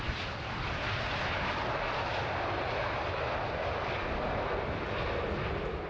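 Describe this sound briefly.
Air Moldova Airbus A320-family airliner landing.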